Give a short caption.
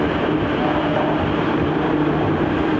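Tokyu 8500-series electric train heard from inside the car as it pulls away.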